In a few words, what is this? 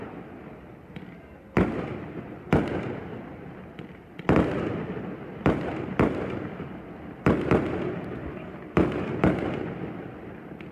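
fireworks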